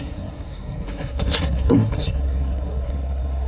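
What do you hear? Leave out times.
Outdoor garden ambience: small birds chirping now and then over a low steady rumble.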